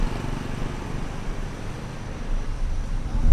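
Road traffic from cars passing on the road, with a low, uneven rumble of wind buffeting the microphone.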